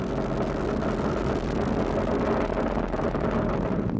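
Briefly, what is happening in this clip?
Rocket engine noise from the SpaceX Falcon 9's first stage and its nine Merlin engines during ascent: a steady, dense rumble.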